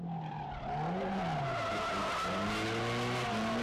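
Nissan Silvia S15 drift car's engine revving through a drift, its pitch rising and falling about a second in, then climbing steadily over the second half, with tyres skidding and squealing.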